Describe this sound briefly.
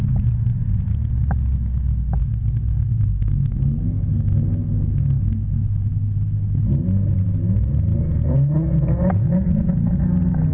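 Tuned 2012 Jeep Grand Cherokee SRT8's 6.4-litre HEMI V8, heard from inside the cabin: a deep rumble while lining up.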